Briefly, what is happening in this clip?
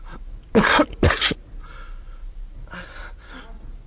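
A man coughing.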